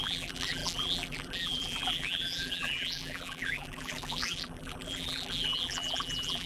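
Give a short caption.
Many birds chirping and whistling over and across each other, a dense chorus of short, fast calls, over a steady rush of water and a constant low hum.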